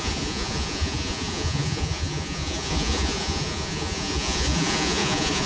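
2005 GMC Savana 3500 box truck's engine running as the truck rolls slowly forward, a steady low rumble that gets louder about four and a half seconds in.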